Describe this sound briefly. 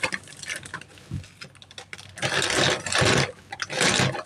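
A black plastic bin bag rustling and crinkling in irregular bursts, with costume jewellery (metal bangles, bead necklaces) clattering and clinking as it is tipped out onto a table.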